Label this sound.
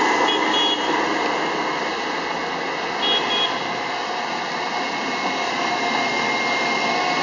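track machine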